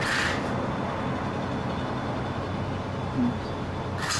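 Steady hum of distant road traffic, with two short hissing rustles, one just after the start and one near the end.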